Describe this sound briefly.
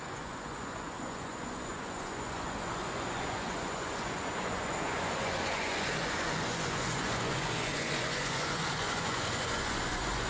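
City street traffic.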